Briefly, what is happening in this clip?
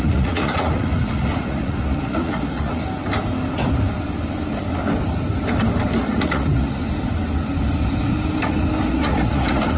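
Caterpillar 320C hydraulic excavators and a crawler bulldozer working, their diesel engines making a steady low rumble. Scattered sharp knocks and clanks of the machines at work are heard over it.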